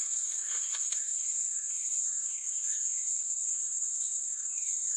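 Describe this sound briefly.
Insects droning steadily in one high-pitched band.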